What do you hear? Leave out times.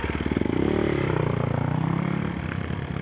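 KTM 250 EXC two-stroke dirt bike engine running and revving, the pitch rising and falling with the throttle.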